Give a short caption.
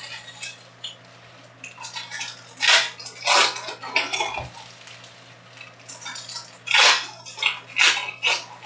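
Foil trading card pack wrappers being crinkled and torn open, with cards handled and stacked.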